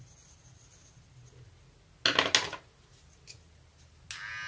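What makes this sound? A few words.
electric eraser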